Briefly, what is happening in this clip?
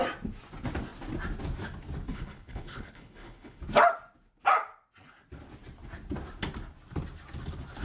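Whippets play-fighting, growling and barking in short, irregular bursts.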